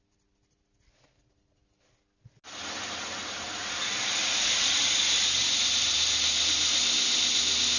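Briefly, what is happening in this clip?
Belt grinder running with a steel cleaver blank, forged from a bearing, held against the abrasive belt: a steady, loud hiss of belt on steel.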